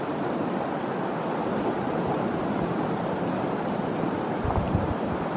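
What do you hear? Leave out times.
River water flowing and rushing steadily.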